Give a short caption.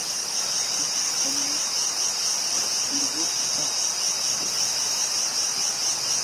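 Rainforest insects chorusing: a steady, high-pitched, fast-pulsing buzz, with a few faint short low calls now and then.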